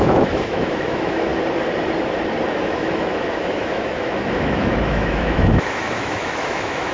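Strong wind gusting through the truck stop's fuel island canopy: a steady rushing rumble on the microphone, with a heavy low buffeting gust about four and a half seconds in that cuts off suddenly.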